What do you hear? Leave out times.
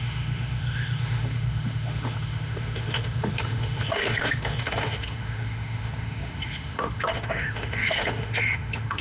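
Kitchen utensils clinking and clattering.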